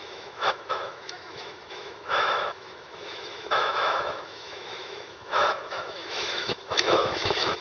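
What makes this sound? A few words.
breathing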